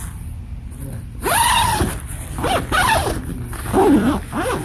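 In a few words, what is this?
tent zipper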